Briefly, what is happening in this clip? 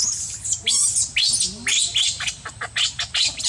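Baby macaque screaming in distress as its mother pulls it about and drops it.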